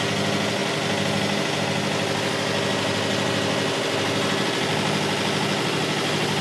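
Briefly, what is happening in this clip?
Motorboat engine running steadily while the boat is under way: an even low drone, with a rush of wind and water over it.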